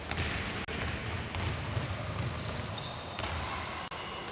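Basketball being dribbled on a hardwood court, a run of low thuds mixed with players' running footsteps, and a high squeak partway through.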